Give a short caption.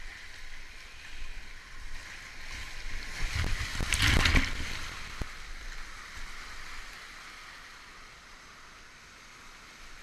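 Brown whitewater rapids rushing and crashing around a kayak, with paddle and wave splashes against the boat.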